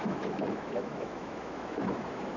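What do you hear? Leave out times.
Water lapping and slapping against the hull of a small drifting boat: irregular low thumps over a steady wash.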